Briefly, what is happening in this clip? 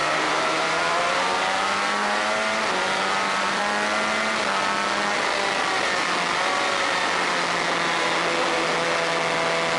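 Onboard sound of a Honda VFR400's V4 engine at high revs under race throttle. The pitch climbs and drops back at each of several upshifts, over steady wind rush on the microphone.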